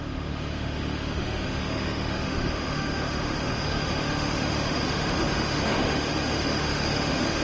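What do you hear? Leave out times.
A small off-road vehicle's engine runs steadily as it drives along a rough dirt track, its pitch drifting slowly up and down.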